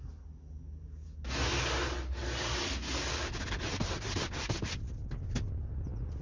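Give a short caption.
Hand sanding and filing: a wooden sanding block and a flat metal hand file rasping back and forth over the laminated table top and its wooden edge strip, in several runs of quick strokes with short pauses between them.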